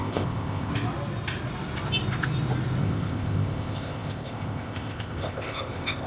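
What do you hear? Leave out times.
Stacks of thin pasted lead battery plates clinking and rattling as they are handled and set into plastic crates, a scatter of sharp clicks over a steady low background rumble.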